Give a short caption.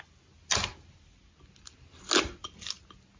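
Thick white Elmer's glue slime being squeezed, stretched and poked by hand, giving irregular sticky clicks and pops, with a handful of louder pops standing out.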